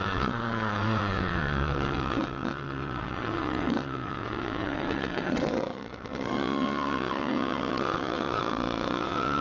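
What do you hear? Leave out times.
Honda CR125's two-stroke single-cylinder engine revving up and down as the motocross bike is ridden, heard from a helmet camera.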